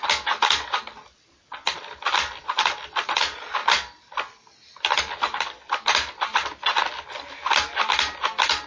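Toy spin art machine spinning, its plastic mechanism rattling with a loud, dense clicking in three bursts, with short pauses between.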